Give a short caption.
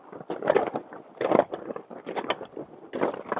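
Footsteps crunching and scraping on glacier ice as hikers walk, an irregular stream of crunches.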